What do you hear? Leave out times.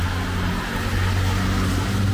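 Car engine accelerating close by.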